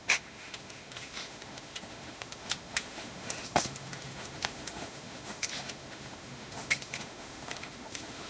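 Campfire crackling, with irregular sharp pops and snaps, a few of them louder.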